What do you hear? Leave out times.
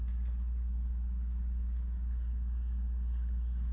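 Electric train standing at a station platform, its onboard equipment giving a steady low hum.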